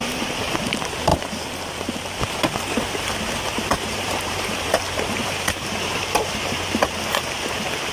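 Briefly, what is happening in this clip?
Knife cutting into a fresh banana stem.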